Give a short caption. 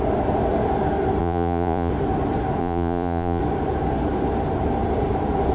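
Shinbundang Line subway train running at speed through a tunnel: a loud, steady running noise with a constant hum held through it.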